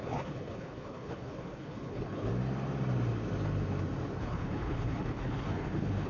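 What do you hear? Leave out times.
Engine of a four-wheel-drive vehicle running as it drives over a rough sandy track, heard from on board.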